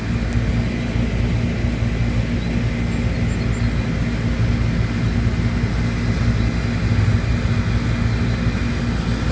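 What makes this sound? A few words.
rumble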